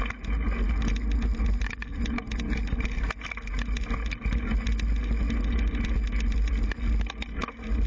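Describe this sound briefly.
Steady, loud rumble of air buffeting a handlebar-mounted GoPro's microphone, mixed with tyre and frame rattle, as a mountain bike rolls along a dirt singletrack.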